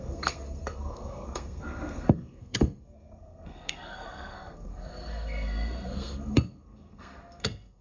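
Bare fingers squishing and mixing rice with wet mutton curry on a plate, with a few sharp clicks of plates and bowls being knocked or set down, loudest about two and a half seconds in and again about six and a half seconds in.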